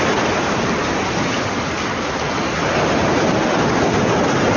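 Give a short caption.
Mediterranean sea waves breaking on a flat rock shelf and washing back, a steady rush of surf that swells and ebbs with three larger surges.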